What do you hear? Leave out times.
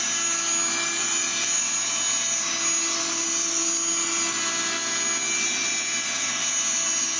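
Fein Multimaster oscillating multi-tool running steadily with a round grout blade grinding out the grout between tiles: a loud, even buzz with a grating edge.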